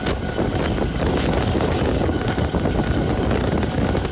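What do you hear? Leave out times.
Passenger train running along the track, heard from an open coach window: a steady rumble of wheels on the rails with scattered clicks, and wind buffeting the microphone.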